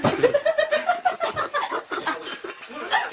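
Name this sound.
voice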